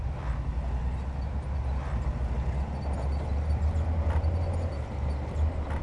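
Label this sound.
diesel engine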